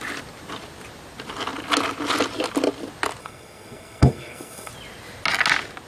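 Hardshell clams being handled and set down on a wet plastic tray: scattered rustling and light clicks, one dull thump about halfway through, then a quick cluster of sharp shell clicks near the end.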